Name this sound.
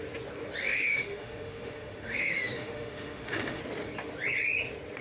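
cockatiel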